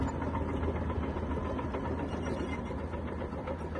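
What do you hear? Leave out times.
Heavy diesel earthmoving machinery running steadily under load.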